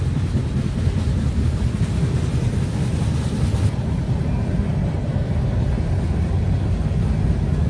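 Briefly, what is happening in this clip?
Freight cars of a mixed manifest train (covered hoppers, boxcars, tank cars) rolling past at close range: a steady, loud low rumble of steel wheels on the rails.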